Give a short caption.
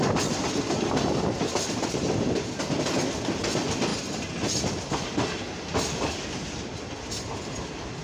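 Rehman Baba Express passenger train running along the track, heard from the open doorway of a moving coach.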